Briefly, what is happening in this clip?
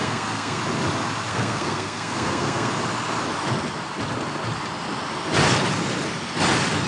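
A motor vehicle running as it drives down a steep, rough track, its engine humming under a steady rumble of rolling and body noise.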